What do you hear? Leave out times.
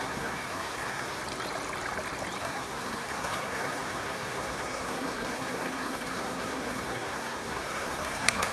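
Steady trickling of a running stream, with a faint hum that comes and goes a few times. A few short sharp clicks stand out.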